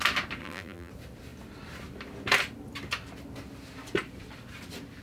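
Handling of a collapsible bucket with a plastic rim and wire handle: a few short scuffs and knocks as it is turned and folded, the loudest about two and a half seconds in.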